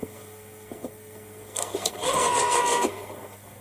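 Landline telephone being tried out after a repair: a faint steady dial tone for the first couple of seconds, then a brief whirring, rasping noise lasting about a second, with a steady tone inside it.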